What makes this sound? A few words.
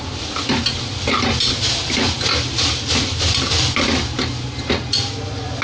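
stirring spoon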